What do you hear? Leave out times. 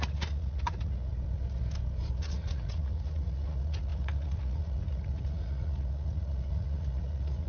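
A steady low rumble with scattered light clicks, knocks and rattles.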